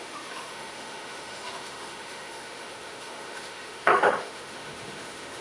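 Browned ground turkey and spaghetti sauce sizzling steadily in a pot on medium-high heat. A short, loud clatter comes about three and a half seconds in.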